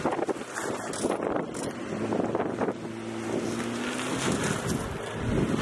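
Jeep Rubicon crawling over rocks: the engine running at low revs, its pitch rising and falling a little, with the tyres crunching over rock and wind buffeting the microphone.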